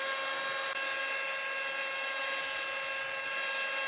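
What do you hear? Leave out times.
Jointer running with a steady motor whine while rough pallet boards are fed across its cutterhead.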